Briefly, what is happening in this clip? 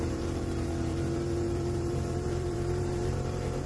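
A drag-racing Lincoln Town Car's engine revving up with a long rushing noise, as in a burnout.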